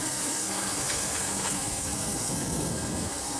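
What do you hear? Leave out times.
Narrow-gauge (2 ft gauge) steam locomotive Sea Lion and its carriages passing close by: steam hissing and wheels running on the rails.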